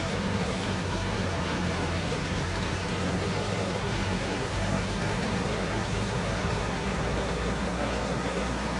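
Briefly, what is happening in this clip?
Steady, loud drone of a tractor engine and a Claas Jaguar 940 self-propelled forage harvester working together while chopping standing maize for silage, heard from inside the tractor cab.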